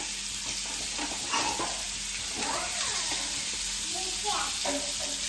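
Masala-coated pearl spot fish sizzling in hot oil in a frying pan, with a metal spatula scraping and turning the fish over. The sizzle is steady.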